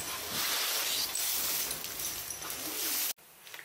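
Soft rustling noise in a pony's stable stall. It stops abruptly about three and a half seconds in.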